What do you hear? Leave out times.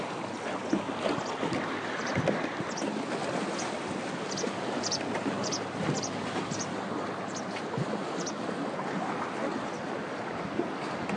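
Choppy lake water lapping and splashing against a wooden pier in steady wind, an even wash of water noise with small splashes and clicks throughout.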